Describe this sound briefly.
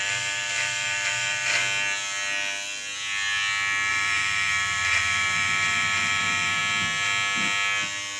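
Gillette Intimate cordless trimmer running with its 1 mm comb on, a steady electric buzz as it cuts goatee stubble along the sides of the jaw.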